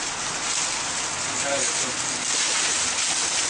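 Black plastic trash bag crinkling and rustling as it is handled, loudest just under two and a half seconds in, over a steady background hiss.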